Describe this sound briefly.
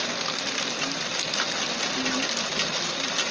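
Small hail mixed with rain pelting a wooden deck and lawn: a dense patter of countless tiny hits over a steady hiss.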